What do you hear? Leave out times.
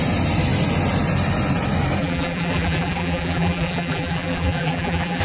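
Jet aircraft engines running at an airport, a loud steady rush with a thin high whine.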